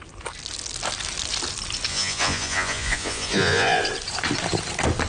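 Crackling crunch of a charred, brittle lump being crushed and crumbled in bare hands. It starts faint and grows louder, with a sharper burst of crunching about three and a half seconds in.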